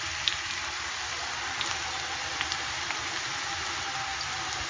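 Chopped mushrooms sizzling steadily in hot oil in a pan, with a few faint crackles; the pieces are fried nearly golden brown.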